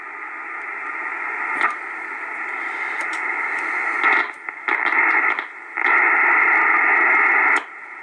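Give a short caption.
Kenwood TS-450S transceiver's receiver hissing with band static through its speaker. The noise jumps louder and drops away several times as the rear antenna connector is pressed with a screwdriver, with a few faint clicks. The signal cutting in and out is the sign of a bad antenna connector or a broken wire going to it.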